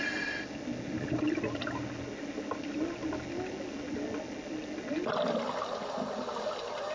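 Underwater scuba ambience: a diver's regulator exhaust bubbling in a louder surge about five and a half seconds in, over a low steady hum and faint scattered clicks.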